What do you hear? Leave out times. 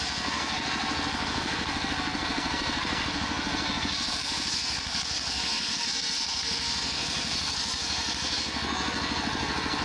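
Belt-driven circular saw bench powered by a stationary single-cylinder diesel engine running steadily, while the big blade rips long jackfruit-wood planks.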